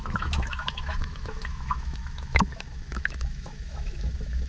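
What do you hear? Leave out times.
Water gurgling and bubbling under water, with a constant uneven low rumble and many scattered clicks.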